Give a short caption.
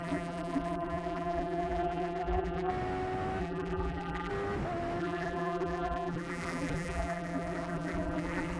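Supercharged inline-four engine of a Kawasaki Ninja H2 pulling hard from low speed.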